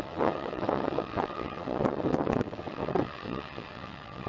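Boeing 787-10's jet engines as the airliner rolls along the runway: a steady rumble, heavily buffeted by wind on the microphone. A faint steady whine comes in during the second half.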